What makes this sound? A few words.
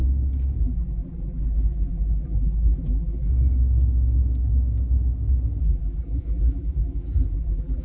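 car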